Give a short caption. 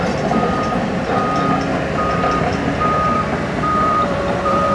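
Heavy construction machinery's diesel engine running steadily.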